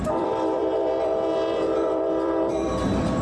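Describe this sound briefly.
Locomotive air horn of an F40PH diesel sounding a series of blasts for the crossing, mostly long with one short, over the rapid clanging of WRRS mechanical crossing bells.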